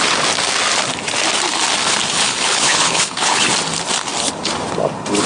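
Fabric rustling and crinkling as stuff sacks are pushed and packed down into a hiking backpack.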